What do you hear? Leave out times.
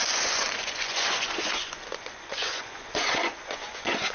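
Clear plastic bag crinkling and rustling in irregular bursts as it is pulled off a new sewing machine, with a few sharp knocks.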